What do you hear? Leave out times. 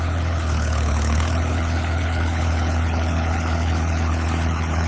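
Compact tractor's diesel engine running steadily under load while the trailed air-blast sprayer's blower fan rushes air, a loud even hiss over the engine's low hum.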